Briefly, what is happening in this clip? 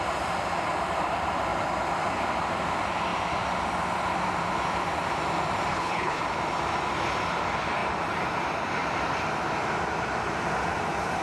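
Twin turboprop engines and propellers of an ATR 72-600 airliner making a steady drone on final approach to landing.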